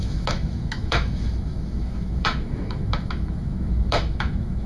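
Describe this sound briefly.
Plastic toy coins clicking and clattering against a plastic toy piggy bank and the tabletop as they are handled and pushed into its slot: a string of irregular sharp clicks.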